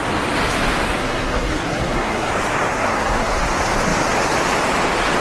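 Small waves of a rough freshwater lake washing and breaking over shore rocks, a steady rushing wash.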